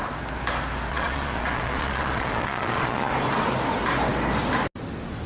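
Steady low rumble of street and traffic noise with a regular tapping about twice a second. It breaks off abruptly about four and a half seconds in and gives way to a steadier hiss.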